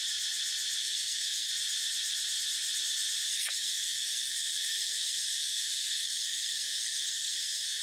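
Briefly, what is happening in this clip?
Steady, high-pitched insect chorus shrilling without a break, typical of a tropical forest.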